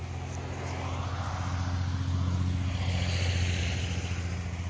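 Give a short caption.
A motor vehicle's engine hums as it passes.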